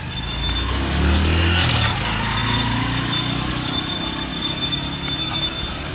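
A car passing on a rain-wet street: engine rumble and tyre hiss swell to a peak about a second in, then fade slowly.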